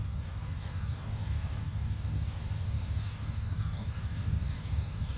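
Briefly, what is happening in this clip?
Steady low rumble of wind buffeting the microphone, with distant combines and farm machinery running faintly underneath.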